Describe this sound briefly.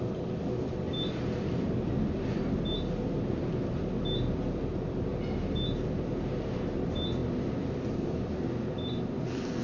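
Steady hum inside a ThyssenKrupp elevator car.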